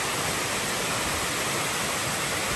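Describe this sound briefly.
Abai-Su waterfall, a large mountain waterfall, giving a steady, even rush of falling water.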